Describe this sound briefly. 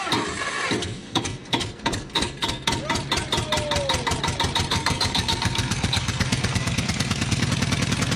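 An engine starting and running.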